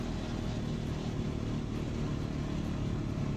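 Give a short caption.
A small engine running steadily with only small shifts in pitch.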